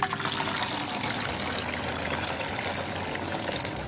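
Beaten eggs sizzling as they are poured into a hot oiled frying pan: a steady, dense hiss with fine crackling spatters.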